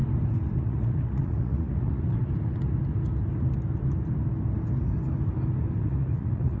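Airbus A330-322 cabin noise on approach: a steady, loud low rumble of its Pratt & Whitney PW4168 engines and the airflow over the extended flaps, heard inside the cabin, with a faint steady hum above it.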